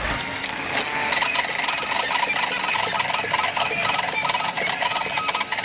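Craft ROBO desktop cutting plotter at work cutting holographic foil: its motors whine in steady tones that shift in pitch as the blade carriage and rollers move, over quick fine ticking.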